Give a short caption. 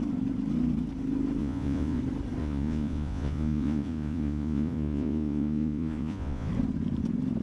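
Yamaha Ténéré 700 World Raid's parallel-twin engine running continuously under way off-road, its revs rising and falling.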